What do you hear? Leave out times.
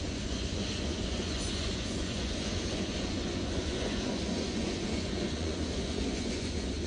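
Freight cars of a Norfolk Southern manifest train (covered hoppers, tank cars and boxcars) rolling past at close range: a loud, steady rumble and clatter of steel wheels on the rails.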